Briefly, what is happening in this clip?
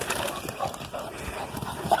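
Dogs moving about at a muddy water hole, making short, faint dog noises among many small clicks and scuffs.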